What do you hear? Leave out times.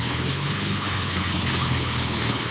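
Gravely riding tractor's engine running steadily under load while plowing snow with a front blade, its pitch rising and falling a little as the load changes.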